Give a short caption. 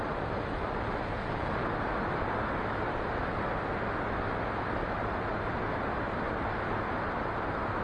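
Single-engine light aircraft in cruise: engine and propeller running steadily with a low hum, under heavy wind rush on the outside-mounted microphone.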